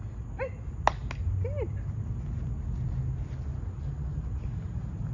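Two sharp clicks a moment apart, the first loud, between two brief hummed or voiced sounds, over a steady low outdoor rumble.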